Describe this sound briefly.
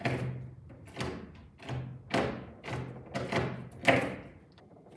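Kitchen knife chopping peanuts on a cutting board.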